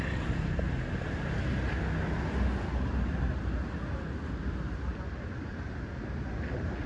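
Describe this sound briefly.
Wind rumbling on a handheld phone's microphone, a steady, uneven low noise with no distinct events.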